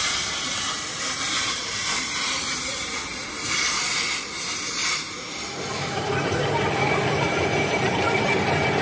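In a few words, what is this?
machine tool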